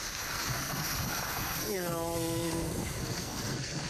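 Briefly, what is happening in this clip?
Wind rushing over an action camera's microphone during a fast downhill ski run, a steady loud noise with a low rumble, mixed with skis hissing over wet snow.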